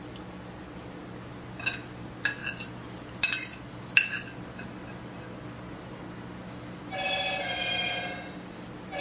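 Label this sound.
cutlery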